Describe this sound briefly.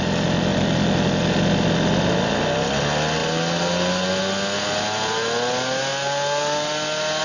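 Motobecane moped's single-cylinder two-stroke engine, fitted with an expansion-chamber exhaust, revved up and down on the stand.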